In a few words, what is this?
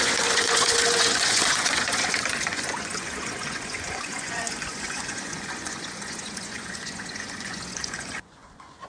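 water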